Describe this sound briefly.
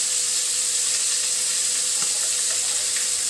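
Chunks of beef searing in butter and oil in a pot on a gas burner: a steady sizzle as the meat browns.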